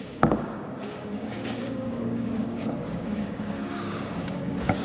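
A hiss of air at a hydraulic control valve block dies away within the first second, followed by two sharp metallic clicks. A steady low hum continues underneath, with one more click near the end.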